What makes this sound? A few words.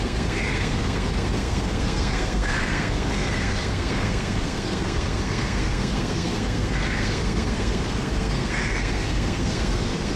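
bird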